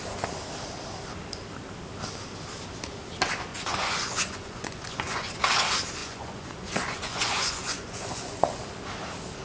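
Pages of a paperback book being turned by hand: a series of soft paper swishes and rustles, one every second or two.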